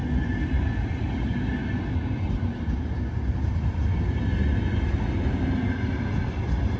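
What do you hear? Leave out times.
A VR double-deck Intercity night train rolling past along the platform as it pulls out.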